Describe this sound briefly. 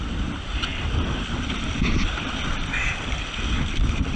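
Kayak paddling on moving river water: the paddle splashing in and water slapping against the hull, with wind buffeting the microphone.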